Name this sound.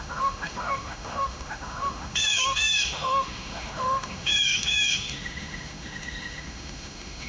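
geese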